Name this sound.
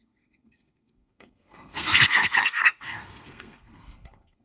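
cat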